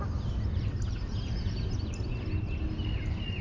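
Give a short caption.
Electric trolling motor running steadily with a low hum as the boat moves.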